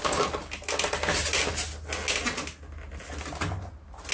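Plastic aircon parts being handled as the drain pan comes free of a Daikin wall-mounted indoor unit: a run of light clicks and knocks, then a quieter stretch and one sharper click near the end.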